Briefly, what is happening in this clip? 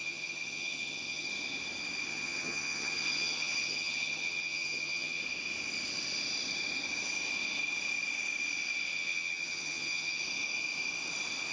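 Dassault Rafale's twin Snecma M88 turbofans whining at taxi power as the jet rolls toward the listener.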